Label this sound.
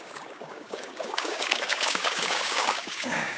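water splash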